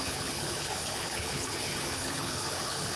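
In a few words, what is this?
running water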